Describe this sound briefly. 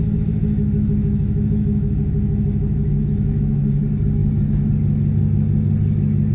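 Pickup truck engine idling steadily just after being started.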